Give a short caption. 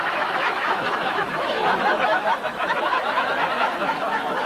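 A large audience laughing, one long sustained wave of laughter.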